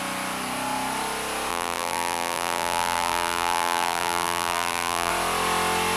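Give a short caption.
401ci Gen 1 small-block Chevy V8 on an engine dyno making a pull under load.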